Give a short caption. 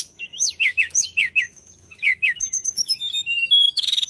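Hill blue flycatcher (sulingan, tledekan gunung) singing a long, loud run of fast, varied high whistled phrases, broken by short rapid trills and brief pauses.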